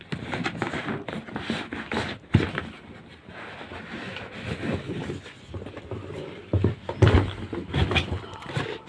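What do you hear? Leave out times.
Handling noise as a fabric DJI drone carry bag is pulled out of its cardboard box and set down on a bed: irregular rustling and scraping with scattered soft knocks.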